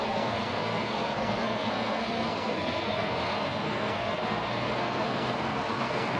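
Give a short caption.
Spindle log lathe running, peeling a log into a continuous sheet of veneer that feeds out onto a roller conveyor: a loud, steady, dense machine noise that holds at one level throughout.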